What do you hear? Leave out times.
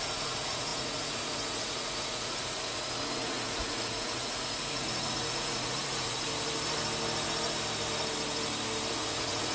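Quadcopter drone's motors and propellers whining steadily: a high-pitched whine over an even hiss.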